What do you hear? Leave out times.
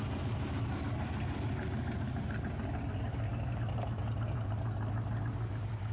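Hot rod engines running at a slow roll and near idle, with a steady low note: a 1932 Ford coupe street rod passes, and a Plymouth Duster comes up behind it.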